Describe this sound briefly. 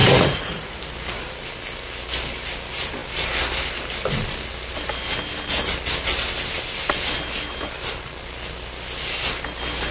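Washcloth rubbing and wiping over the face to take off a dried clay mask: faint, scratchy scrubbing strokes.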